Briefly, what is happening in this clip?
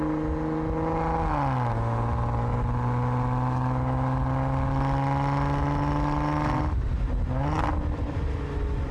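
Maserati Ghibli S twin-turbo V6 engine and exhaust revving and accelerating hard.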